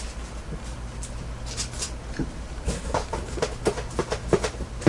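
Scattered light clicks and rustles as signed photo prints are handled, over a steady low hum.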